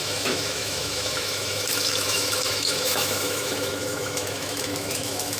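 A cup of water poured into an aluminium pressure cooker onto hot fried keema and potatoes, splashing into the pot over a light sizzle of the frying mixture.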